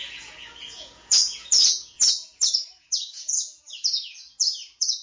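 Domestic canary singing: a brief warble, then a run of loud, high, clear notes, each sweeping downward, repeated about two to three times a second.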